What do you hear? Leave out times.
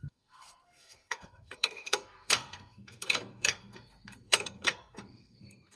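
Steel spanner clinking and knocking on the drive-pulley nut of a TVS Ntorq 125 scooter's CVT as the nut is tightened: a string of sharp, irregular metal clicks.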